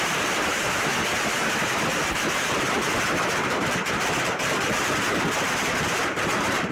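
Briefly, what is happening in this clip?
Firecrackers bursting on the ground in a dense, unbroken crackle, loud enough to overload the microphone.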